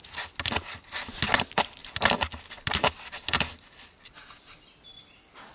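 Rustling and scraping right at the trail camera's microphone, in quick irregular bursts, as an animal's fur brushes against the camera; the noises stop about three and a half seconds in.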